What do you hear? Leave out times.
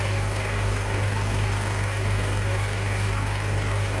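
Diesel injection pump test bench running steadily, its drive turning a diesel injection pump being set up, with a strong steady low hum and even mechanical noise.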